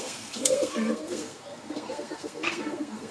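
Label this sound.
pigeon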